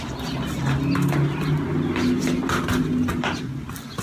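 Soccer ball being rolled and tapped with the foot on a concrete floor: a series of light taps and shoe scuffs, over a low humming tone in the background.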